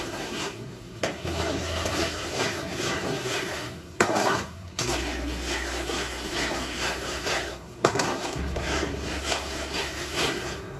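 Metal spatula scraping and stirring round a metal kadai in repeated strokes, with the thick ground onion, ginger, garlic and coriander paste sizzling as it fries in oil to cook off its raw smell.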